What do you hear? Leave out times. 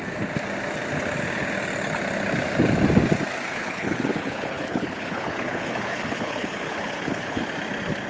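Outboard engine of a rigid inflatable boat running steadily as it passes. Wind rumbles on the microphone throughout.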